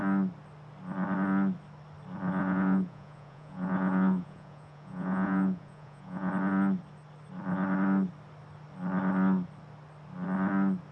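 American bullfrog calling: a steady series of deep, resonant croaks, about one every second and a quarter, each swelling briefly and then stopping.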